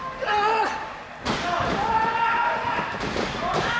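Wrestlers' feet and bodies thudding on the wrestling ring's canvas, with a sudden thud about one and a half seconds in, under a crowd shouting in a hall.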